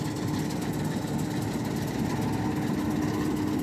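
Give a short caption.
John Deere W70 combine harvester running while cutting linseed: engine and machinery in a steady, dense, rapid clatter from the reel, cutter bar and threshing works, over a constant low hum. Its threshing drum has been set to a higher speed so that the green, damp crop stops dropping grain.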